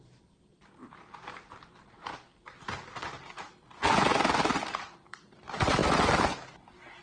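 A cardboard box of Oreo cookies handled with light taps and scrapes, then shaken twice, about a second each time, the cookies rattling inside.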